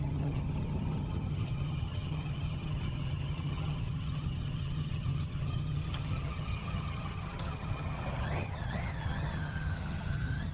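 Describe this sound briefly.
Motorcycle engines running close by, a steady low idle throughout.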